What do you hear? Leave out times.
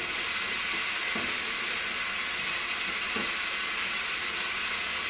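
Boiled moong dal sizzling steadily in ghee in a wok, with faint scraping strokes from a wooden spoon stirring it. It is being fried down (bhuna) until the ghee separates.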